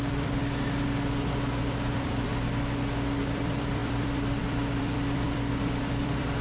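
Steady low mechanical hum with a constant droning tone that does not change. No radiator fan starts up: the fan circuit is not yet working.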